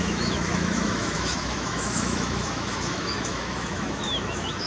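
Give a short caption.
Steady low background rumble with a faint hum, and scattered short, high bird chirps, several of them falling quickly in pitch.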